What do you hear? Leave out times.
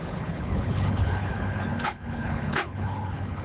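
Intercity bus running on the road, its engine drone and road noise heard from inside the cabin.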